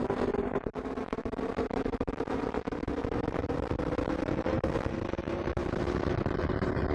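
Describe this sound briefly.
Aprilia RSV4's V4 engine pulling steadily under throttle, its pitch climbing slowly as the bike gathers speed. Heavy wind rush buffets the onboard microphone underneath.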